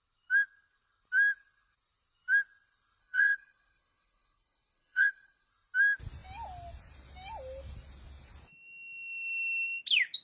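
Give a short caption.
A series of bird calls from several species.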